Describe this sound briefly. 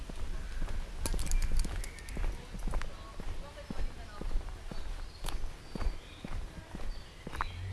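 Footsteps of a person walking at a steady pace on a paved path, heard close up as a regular run of soft thuds.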